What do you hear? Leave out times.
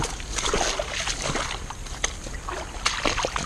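Handling and footstep noise: scattered rustles, clicks and knocks as a landed bass is carried on the line up a grassy, dirt pond bank and taken in hand, over a steady low rumble.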